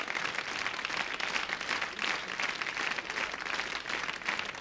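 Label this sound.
applause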